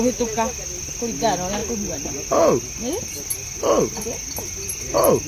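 Crickets chirping steadily in the night background. Human voices are heard over them, with three loud vocal swoops falling in pitch, roughly one every second and a half.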